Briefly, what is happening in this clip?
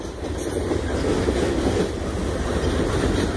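Freight cars of a passing train rolling by at close range.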